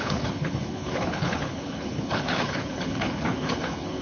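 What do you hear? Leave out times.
JCB 3DX backhoe loader's diesel engine running steadily under load while its backhoe bucket scrapes and drags soil and stones across the road.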